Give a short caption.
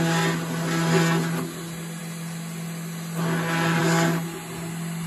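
A CNC router starting a job.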